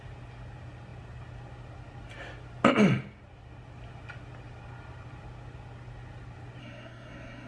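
A closet door swinging open with one short, loud creak that falls quickly in pitch, about two and a half seconds in, over a steady low hum.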